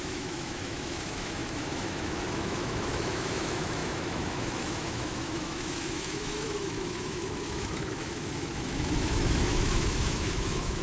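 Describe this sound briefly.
Blizzard wind blowing steadily.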